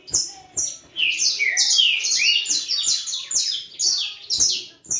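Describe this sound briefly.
Saffron finches chirping rapidly.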